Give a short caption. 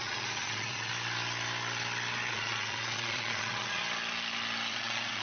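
A boat's engine running hard as the boat pushes through fast water rushing through a sluice gate. The engine's steady drone is laid over the loud rush of water and shifts in pitch a few times.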